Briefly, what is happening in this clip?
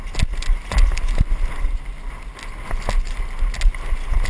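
Mountain bike rattling and knocking over a rough dirt singletrack on a fast downhill run, with wind rumbling on the camera microphone.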